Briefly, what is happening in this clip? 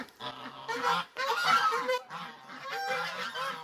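A flock of white domestic geese honking.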